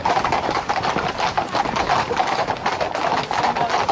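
Hooves of a tight pack of ridden Camargue horses striking an asphalt road: a dense, rapid, unbroken run of hoofbeats from many horses at once.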